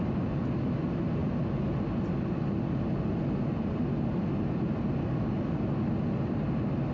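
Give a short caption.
Steady cabin noise inside a Boeing 737-800 in flight: the even rush of airflow over the fuselage and the drone of its CFM56-7B turbofan engines, unchanging throughout.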